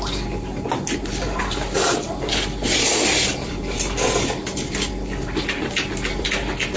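Two people slurping and chewing instant noodles, with many small wet smacks and clicks. A longer, louder slurp comes about two and a half seconds in.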